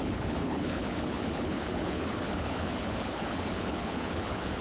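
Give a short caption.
Thunderstorm.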